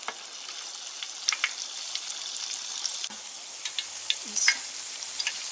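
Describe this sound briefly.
Shrimp and mung bean fritters deep-frying in hot oil in an enamelled cast-iron pot: a steady sizzle with frequent sharp crackles and a few louder clicks.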